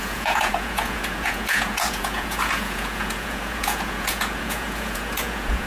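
Irregular plastic clicks and taps from a toy RC car's hand-held remote control being handled, its buttons and switch pressed, with the loudest clicks a little under two seconds in.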